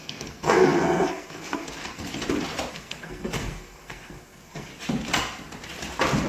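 Dog barking and whining in a string of short bursts; the loudest comes about half a second in, followed by several shorter ones.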